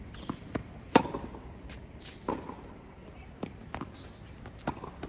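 Tennis rally on a hard court: a series of sharp knocks as a racket strikes the ball and the ball bounces, the loudest hit about a second in.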